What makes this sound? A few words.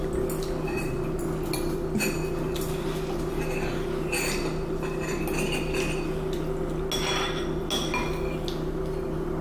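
cutlery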